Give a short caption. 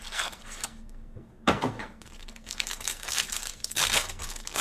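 Plastic shrink wrap crinkling and tearing as it is stripped off a box of trading cards.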